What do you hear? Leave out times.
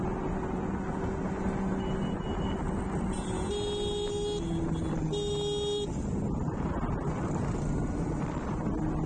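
Revolt RV400 electric motorcycle on the move: a steady hum that drifts slowly up and down in pitch over road and wind noise.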